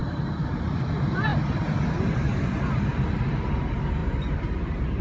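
Police Ford Expedition SUV's engine running steadily as it drives slowly along the street and pulls up close by. Two brief high-pitched squeaks come about two and a half and four seconds in.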